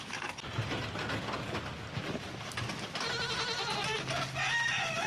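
Young buck goats bleating: several overlapping wavering bleats start about three seconds in, and one long steady bleat comes near the end.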